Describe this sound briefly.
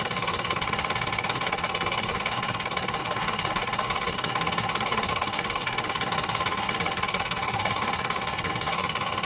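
A steady, unchanging machine-like hum made of several fixed tones.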